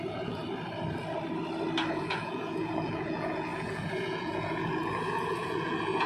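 Diesel engines of a JCB 3DX backhoe loader and a Mahindra Yuvo 475 DI tractor running steadily at idle, with a few faint clicks.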